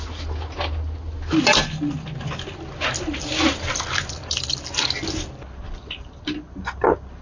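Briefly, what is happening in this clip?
Tomatoes being washed by hand in an aluminium basin: water poured and splashed in several spells, with clanks and knocks of a metal bowl against the basin.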